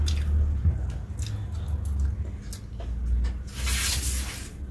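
Fingers squishing and mixing soft, starchy boiled rice on a steel plate, with light clicks of fingertips on the plate and a short hissing scrape about four seconds in.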